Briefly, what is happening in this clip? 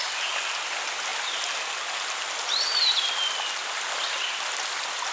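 Steady rush of a shallow forest stream over rocks.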